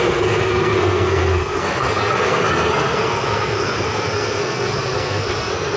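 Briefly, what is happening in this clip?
City transit buses' engines running as the buses move off along a city street.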